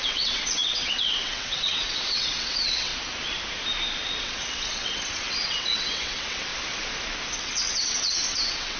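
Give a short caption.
Small birds chirping faintly, a continual stream of short, irregular high calls over a steady background hiss.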